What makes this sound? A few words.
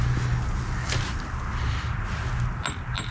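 hammer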